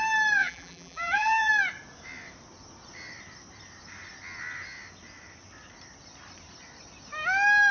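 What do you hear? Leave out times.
Indian peafowl (peacock) giving its loud, wailing calls, each note rising and falling in pitch, in four bursts of about three calls; the last two bursts open with a flatter note.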